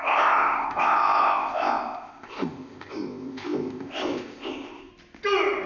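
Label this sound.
human voice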